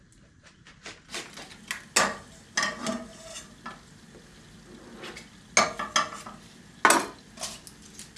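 Butter sizzling in a frying pan while a utensil stirs and scrapes against the pan. The clatter starts about a second in, with a few louder knocks against the pan.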